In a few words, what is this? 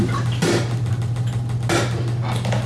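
gagging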